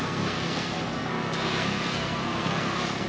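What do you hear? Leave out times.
A RIB's outboard engine running steadily, with wind buffeting the microphone.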